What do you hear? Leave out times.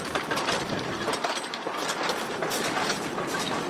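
Steam Elephant replica steam locomotive and its train passing at close range.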